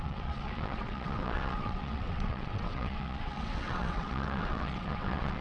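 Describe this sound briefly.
Steady wind rumble on the microphone of a moving rider, with a constant hum from the ride underneath it.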